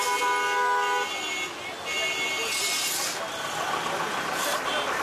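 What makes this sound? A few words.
vehicle horn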